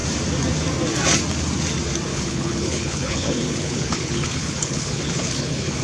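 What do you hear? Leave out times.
Outdoor background noise.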